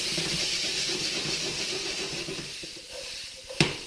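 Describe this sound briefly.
A hot pan sizzling quietly.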